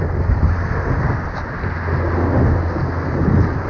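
Wind buffeting the camera microphone in a steady low rumble, over the rush and splash of water along the hull of an RS Aero sailing dinghy moving fast.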